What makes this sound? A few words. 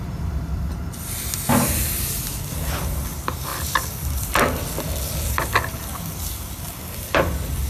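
sizzling steak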